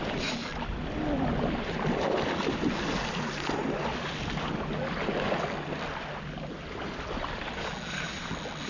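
Wind on the microphone and small waves lapping in shallow water, with a sharp click just after the start.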